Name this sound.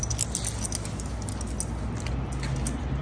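dog collar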